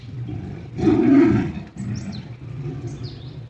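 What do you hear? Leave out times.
Big cats growling and roaring in two loud bouts of repeated rough pulses.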